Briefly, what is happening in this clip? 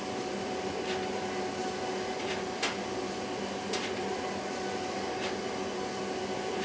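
HP Designjet 5000ps large-format inkjet printer printing.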